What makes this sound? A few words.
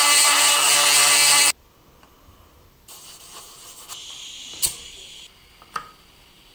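electric motor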